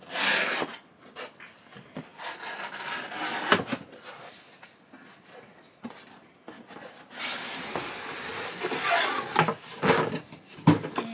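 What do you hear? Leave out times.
A corrugated cardboard shipping box being handled and opened by hand: irregular scraping and rubbing of cardboard flaps, with several sharp knocks as the box and a shoe box inside are moved.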